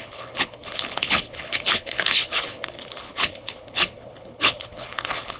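Glossy slime squeezed and folded by hand, giving off a string of irregular sharp pops and clicks.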